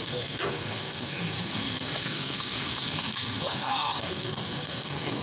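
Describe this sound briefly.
Frozen hamburger patties sizzling steadily on a hot charcoal grill grate, with a few sharp pops or clicks.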